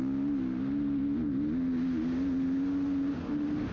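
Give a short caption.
Dirt bike engine under hard throttle.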